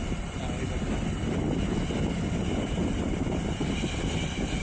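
Steady wind rush and road rumble from riding along a road in an open vehicle, with its engine running underneath.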